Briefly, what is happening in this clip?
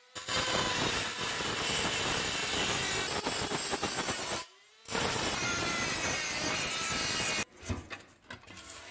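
Rotary tool with a small grinding stone grinding rust off the pressed steel of a vintage Tonka dump truck body.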